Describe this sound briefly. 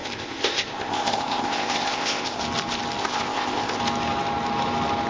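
Stiff baking paper crinkling and rustling as a dry flour-and-cocoa mix is tipped off it into a steel mixing bowl, a dense crackle of small noises.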